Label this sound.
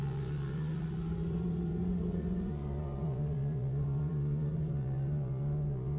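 car engine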